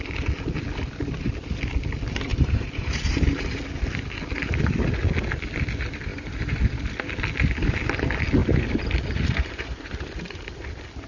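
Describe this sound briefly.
Bicycle riding along a packed-dirt woodland trail: tyres rumbling over the ground, wind buffeting the microphone, and small clicks and rattles from the bike.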